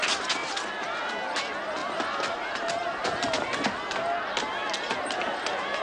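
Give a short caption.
A crowd of onlookers murmuring, many voices overlapping, with many short sharp clicks and scuffs scattered throughout.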